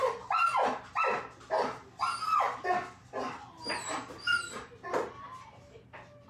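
A dog barking in a quick series of short barks, about two or three a second, growing fainter toward the end.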